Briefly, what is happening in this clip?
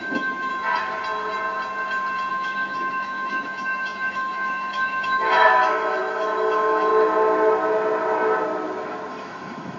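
Amtrak diesel locomotive's multi-chime horn sounding in long held blasts as the train approaches, heard played back through a television's speakers in a room.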